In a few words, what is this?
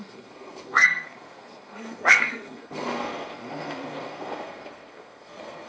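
dog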